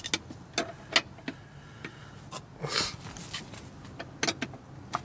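Metal wrench and cheater bar clinking and clicking on a tight seatbelt-retractor bolt: sharp single clicks at irregular intervals, with a brief scraping swish about halfway through.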